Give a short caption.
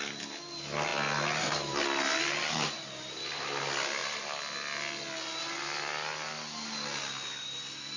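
KDS Innova 700 radio-controlled helicopter flying aerobatics: a steady high motor whine under rotor-blade noise that rises and falls. In two long stretches the blades chop in rapid pulses as the helicopter is thrown through manoeuvres.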